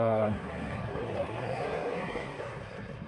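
Traffic noise from a vehicle going by on the road, swelling through the middle and fading near the end, after a brief spoken sound at the very start.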